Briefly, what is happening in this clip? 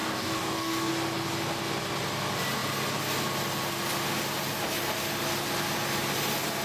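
Diesel train running along the track, heard from inside its driver's cab: the engine runs under power over the steady rumble of wheels on the rails.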